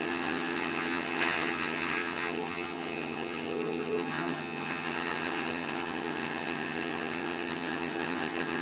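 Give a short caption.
Hamilton Beach 58175 quiet blender's 800-watt motor running steadily as it blends leafy greens and fruit into a smoothie.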